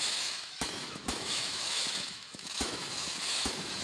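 A fireworks barrage firing shot after shot: stars bursting into a dense, continuous crackle, punctuated by several sharp bangs. The crackle thins briefly about halfway through.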